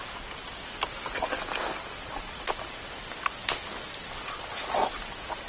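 Plastic trail-camera lid being closed and pressed shut: a few sharp clicks of the housing and catches, the loudest two about two and a half and three and a half seconds in, with soft handling rustle.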